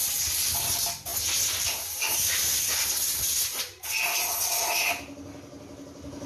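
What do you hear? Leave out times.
Compressed air blowing from an air hose onto a chainsaw cylinder and crankcase assembly: a loud hiss in several long blasts with brief pauses between them.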